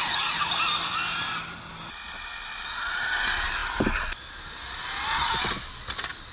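Traxxas Slash RC short-course truck driving fast on wet pavement: its brushless electric motor whines, rising and falling in pitch as it speeds up and slows, over a hiss of tyres and spray. A few sharp clicks come near the end.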